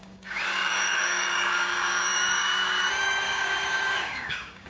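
Exped Widget Pump, a small battery-powered electric air pump, running on the valve of an Exped Dura 8R sleeping pad to inflate it. Its whine spins up about half a second in, steps slightly higher about three seconds in, then winds down and stops near the end.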